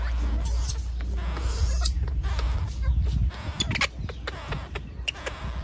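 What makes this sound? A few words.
animal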